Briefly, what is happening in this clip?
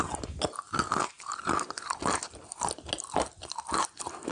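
Close-miked ASMR eating: biting into a spoonful of food and chewing, with a dense run of quick, sharp mouth clicks and smacks.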